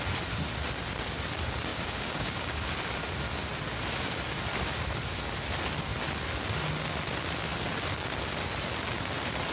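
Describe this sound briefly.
Freight train of covered hopper cars rolling steadily past: a constant rush of steel wheels on rail, with fine clicking from the wheels throughout.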